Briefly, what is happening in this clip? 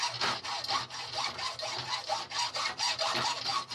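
Hand hacksaw cutting through a brass furniture knob held in a vise, in steady back-and-forth rasping strokes.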